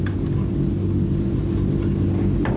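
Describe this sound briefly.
Steady low electrical hum with a few faint, isolated clicks.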